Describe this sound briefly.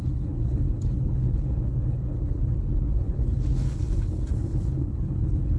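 Steady low rumble of a car being driven, engine and road noise heard from inside the cabin.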